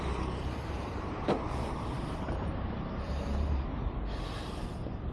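Road traffic passing close by: a steady low engine rumble with the noise of passing vehicles swelling and fading, and one sharp click about one and a half seconds in.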